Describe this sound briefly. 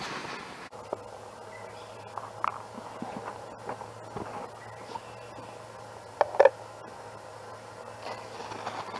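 Camp breakfast preparation: scattered rustles, clicks and taps of a food pouch and a metal pot being handled, over a steady faint hiss.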